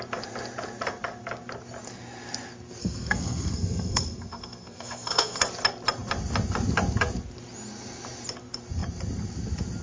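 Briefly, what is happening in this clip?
Metal hex nuts being spun by hand onto the oiled threaded ends of a waterjet intensifier's steel tie rods: a run of small irregular clicks and rattles from nut on thread, with four bouts of low rumble.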